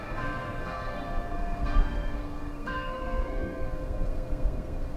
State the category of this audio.
Soundscapes > Urban